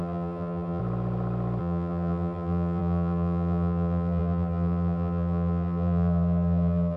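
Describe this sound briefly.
2016 Subaru WRX's 2.0-litre turbocharged flat-four (FA20) running at a steady fast idle just after a cold start, heard at the quad tips of an axle-back muffler delete.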